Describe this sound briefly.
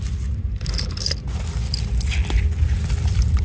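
Rustling and crinkling of dry onion tops, leaves and sandy soil as onions are pulled up by hand, over a steady low rumble.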